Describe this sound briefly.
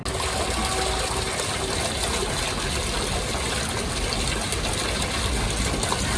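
Water running into a foot bath pool, a steady trickle that grows slowly louder.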